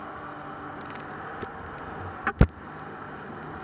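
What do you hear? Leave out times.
Jet ski engine running under way, its pitch rising and falling, over a steady rush of wind and water at the mounted camera. Sharp knocks break in.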